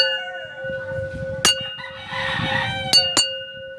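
A small resonant chime, bell or glass-like, struck four times, each strike ringing on in a clear tone; it is the sound cue used to condition the insect to go to its box. A rooster crows in the background about two seconds in.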